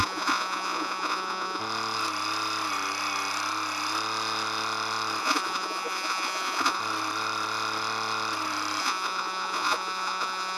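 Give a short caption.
A Kubota compact tractor's diesel engine runs while its backhoe is worked.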